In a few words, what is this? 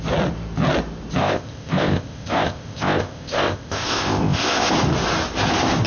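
razor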